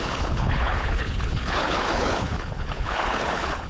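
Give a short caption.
Wind buffeting the microphone while skiing downhill fast.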